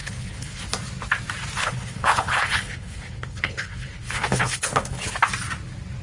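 Glossy paper booklet and folded card insert being handled: pages turned and panels unfolded with a series of short rustles and light taps, over a steady low hum.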